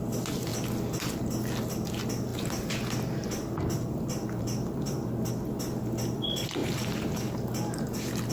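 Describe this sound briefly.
Metal spoon stirring diced pineapple salsa, wet with honey and lime juice, in a plastic bowl: irregular wet squelches and crunches with sharp clicks of the spoon against the bowl. A steady low hum runs underneath.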